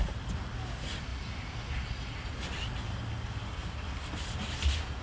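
Steady low rumble of outdoor background noise, with faint scattered clicks of hands handling shellfish and one soft thump near the end.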